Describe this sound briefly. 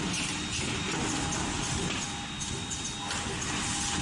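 Forge-shop machinery running: an induction bar-heating furnace and a mechanical forging press. A thin steady high whine runs under a continuous mechanical din, with frequent clanks and knocks from billets and the press.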